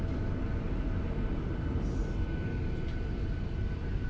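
Boeing 737-800 cabin noise while taxiing: the CFM56 engines' steady low rumble heard from inside the cabin, with a steady high whine over it.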